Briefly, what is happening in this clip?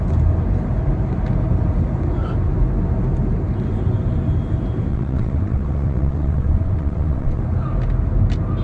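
Road and engine noise heard from inside a moving car on a highway, a steady low rumble.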